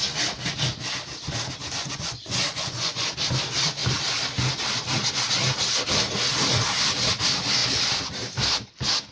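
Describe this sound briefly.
Scouring sponges scrubbing the crumbled, deteriorated foam backing off a removed car headliner board.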